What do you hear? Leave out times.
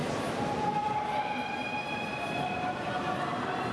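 Steady noisy din of a busy indoor riding arena: ponies moving on sand and spectators.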